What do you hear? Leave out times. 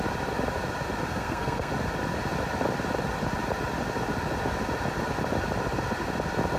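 Steady hum of a parked vehicle heard from inside its cabin: the engine idling and the blower fan running.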